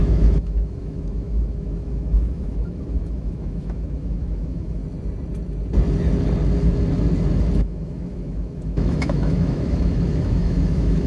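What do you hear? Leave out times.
Cabin noise of an Airbus A330 rolling out on the runway after touchdown: a steady low rumble of wheels and engines.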